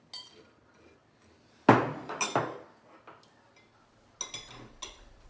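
Cutlery and dishes clinking and knocking on a table: a handful of separate clinks, the loudest about one and a half seconds in.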